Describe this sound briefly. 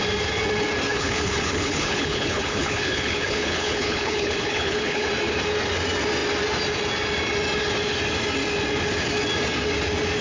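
Loaded covered hopper cars of a freight train rolling steadily past, their wheels clattering on the rails, with a steady ringing tone through the noise.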